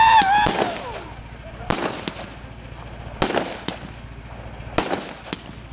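Aerial fireworks going off: sharp bangs of shells bursting, about one a second, some in quick pairs. Near the start a loud high-pitched tone rises, holds for about a second and then slides down.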